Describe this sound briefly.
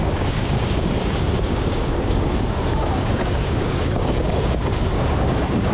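Steady wind rumble on the microphone of a snowboarder riding fast downhill, over the hiss of the board sliding through slushy snow.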